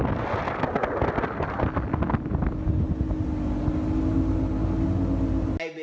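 Heavy wind buffeting a phone microphone on a fast-moving boat. A steady motor drone comes in about halfway through.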